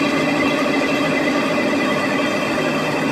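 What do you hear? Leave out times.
CNC pipe cutting machine running and cutting steel pipe, a loud steady machining tone with metal clinking.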